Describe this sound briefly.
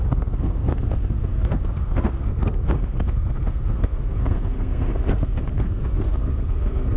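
Heavy wind noise on the microphone of a moving motorcycle.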